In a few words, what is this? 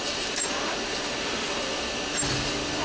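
room tone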